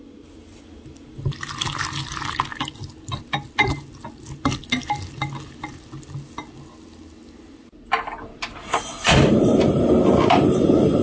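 A wire whisk beating eggs in a glass bowl, tapping and clicking against the glass with a wet sloshing. About seven and a half seconds in, a gas stove burner is lit: a few igniter clicks, a sharp click, then the steady hiss of the flame.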